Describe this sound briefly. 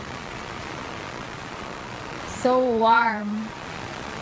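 Steady rain falling, an even hiss throughout.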